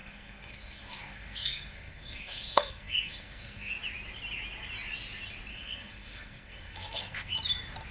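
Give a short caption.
Crisp snips of a curved blade cutting through bundles of kharkol (arum) leaf stalks, coming irregularly in small clusters, the short pieces dropping into a metal pan.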